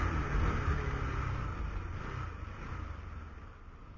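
Bajaj Pulsar NS200 single-cylinder engine running, with wind rushing over the microphone, both dying away as the motorcycle slows down.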